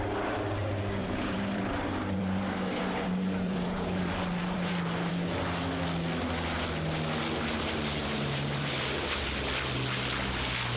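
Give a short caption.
Martin Mars flying boat's four Wright R-3350 radial engines and propellers passing low overhead.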